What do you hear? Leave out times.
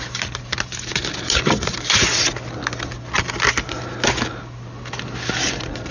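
McDonald's Pokémon card packs being handled and torn open by hand: quiet, irregular tearing and crinkling of the thin pack wrappers, with scattered sharp clicks. A faint steady low hum runs underneath.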